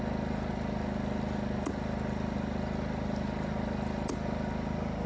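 Two sharp knocks, about two and a half seconds apart, of a knife blade chopping down onto a wooden log while small game is being cut up. A steady motor hum runs underneath.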